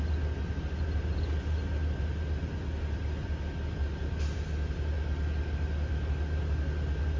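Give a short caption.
Interior running noise of a 2017 IC CE school bus cruising at highway speed: a steady low drone of engine and road noise, with a faint steady high whine above it.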